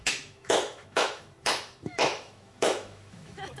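One person clapping hands slowly, about two claps a second, six claps in all, stopping a little under three seconds in.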